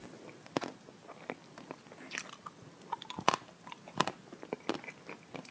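Close-miked eating sounds of soft chocolate lava cake: wet chewing and lip-smacking made up of sharp, irregular clicks, the loudest about three seconds in.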